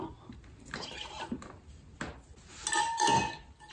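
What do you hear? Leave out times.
A clay slab being rolled out on a potter's wheel's metal wheel head with a wooden rolling pin, with several sharp knocks that each leave a short metallic ring and small ticks between them.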